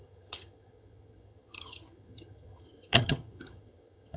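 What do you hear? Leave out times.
A person chewing crispy breaded Chick-fil-A chicken nuggets close to the microphone.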